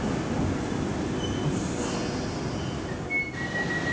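London Underground train running along the platform, a steady rumble of wheels on rail with faint high wheel squeal. About three and a half seconds in, the sound changes and a steady high tone begins.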